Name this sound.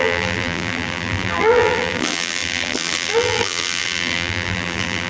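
barbell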